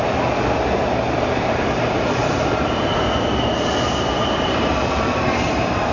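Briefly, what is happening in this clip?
WMATA Red Line subway train pulling into the station and braking.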